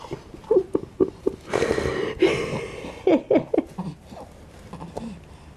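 Short, quick voice sounds in small runs, including three in rapid succession about two and a half seconds in, with a breathy, noisy stretch around one and a half seconds in.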